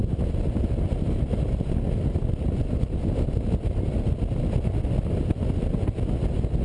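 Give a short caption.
Steady low rumble of a touring motorcycle cruising at road speed: wind buffeting the bike-mounted microphone over engine and tyre noise, with no change in pace.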